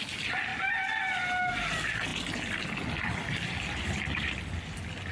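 A rooster crowing once, a little over a second long, starting about half a second in.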